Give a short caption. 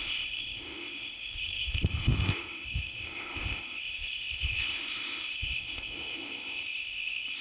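Thunder rumbling.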